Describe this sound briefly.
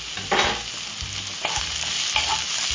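Chopped white onion and spring onion sizzling in a little olive oil in a non-stick frying pan, stirred with a wooden spoon that clicks and scrapes against the pan.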